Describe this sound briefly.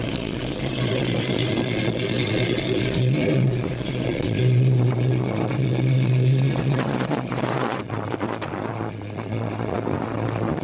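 Classic cars' engines running as they pull away at low speed.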